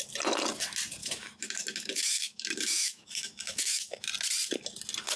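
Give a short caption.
Hand-tool disassembly work on a plastic headlight bracket: a run of irregular short scraping and grinding bursts as Phillips screws are backed out, with small metallic clinks.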